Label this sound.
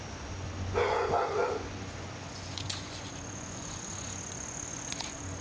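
dog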